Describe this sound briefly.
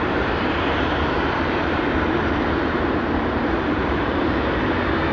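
Steady roar of an Etihad Airbus A380's four jet engines as the airliner rolls out along the runway just after touchdown.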